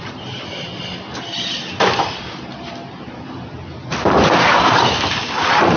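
Construction debris clattering on a scaffold: one sharp knock, then a loud crashing, crumbling noise lasting about a second, and two shorter crashes near the end.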